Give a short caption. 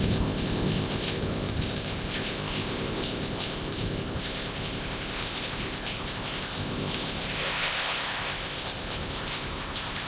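Heavy rain pouring onto wet pavement, a steady dense hiss of downpour.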